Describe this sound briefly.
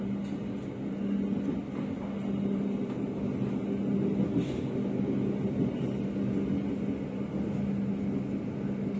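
Passenger train running at speed: a steady rumble with a constant hum and a few faint clicks.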